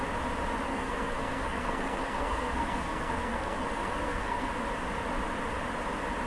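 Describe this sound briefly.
Sapporo Municipal Subway 9000 series rubber-tyred train running at speed between stations, heard from inside the car: a dense, steady running rumble with a constant whine on top.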